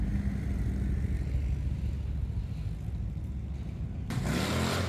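Vehicle engine idling with a steady low rumble, then revving up with a rising note about four seconds in.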